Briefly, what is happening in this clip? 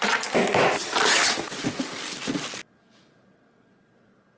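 A cardboard shipping box being opened by hand: packing tape and paper packaging crackling and crinkling in two spells, each cutting off suddenly.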